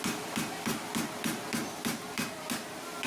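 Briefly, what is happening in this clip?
Cleaver striking the cooked shell of a coconut crab leg over and over to crack it.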